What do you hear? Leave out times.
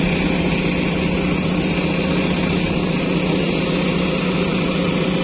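JCB 3DX backhoe loader's diesel engine running steadily at an even pitch as the backhoe digs.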